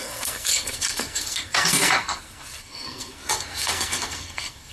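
Fluorescent lamp sockets being handled: a few scattered light clicks and clacks of plastic against metal, the loudest a pair of clacks about two seconds in.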